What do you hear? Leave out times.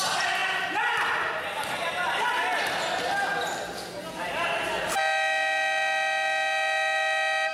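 Gym crowd voices and shouting during play.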